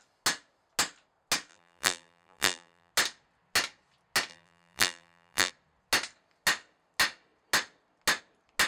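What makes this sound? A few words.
hammer and anvil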